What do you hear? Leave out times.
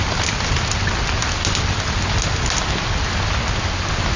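Steady rain falling, with scattered sharp ticks and pops throughout.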